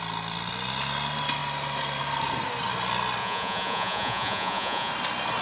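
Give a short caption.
Kubota tractor's diesel engine working steadily while pulling a disc plough through brush.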